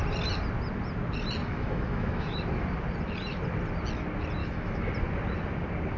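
A steady low rumble, with birds calling in short high calls roughly once a second.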